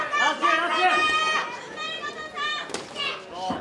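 Shouting from ringside during a kickboxing bout: several high-pitched voices yelling over one another, one call held for about half a second. A single sharp smack cuts through about three seconds in.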